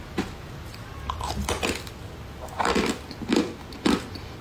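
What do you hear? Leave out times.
Matcha-powdered ice cubes being bitten and chewed close to the microphone.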